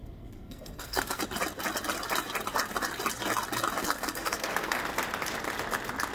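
Audience applauding, a dense patter of many hands clapping that starts about half a second in and dies away near the end.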